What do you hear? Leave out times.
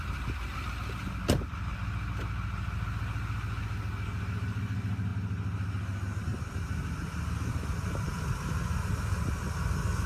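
2008 Ford F-250's 6.4-litre Powerstroke twin-turbo V8 diesel idling steadily shortly after a cold start.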